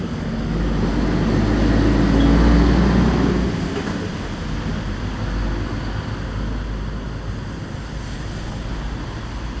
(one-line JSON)
{"title": "En terrasse, jour de pluie / Cornimont, France - En terrasse, jour de pluie.", "date": "2012-10-12 11:00:00", "description": "Dans le cadre de l’appel à projet culturel du Parc naturel régional des Ballons des Vosges “Mon village et l’artiste”.", "latitude": "47.96", "longitude": "6.84", "altitude": "513", "timezone": "Europe/Paris"}